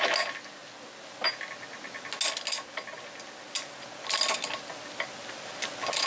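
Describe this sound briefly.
Socket ratchet clicking in short runs, several times, as it is swung back between pulls on the forcing screw of a bearing puller drawing the carrier bearing out of an outboard's lower unit.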